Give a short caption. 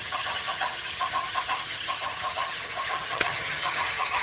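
Battery-powered Plarail toy train running on plastic track: its small motor and gears whir in rapid uneven pulses with clicking.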